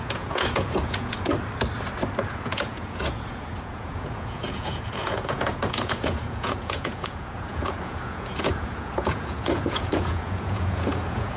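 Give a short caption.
Irregular clicks, taps and knocks from electrical cable being pushed and worked up through a drilled hole and behind vinyl siding.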